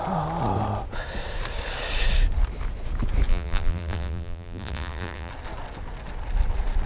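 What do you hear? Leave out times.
A cast and retrieve with rod and reel.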